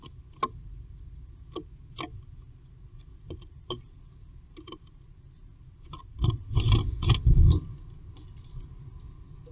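A great tit moving about inside a wooden nest box: scattered sharp clicks and taps on the wood. About six and a half seconds in comes a louder flurry of scrabbling taps and dull thumps as the bird leaves through the entrance hole.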